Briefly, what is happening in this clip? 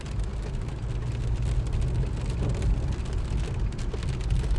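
Heavy rain falling on a car's windscreen and body, heard from inside the cabin, with many fine drop impacts. Under it runs the steady low rumble of the car driving on a wet, flooded road.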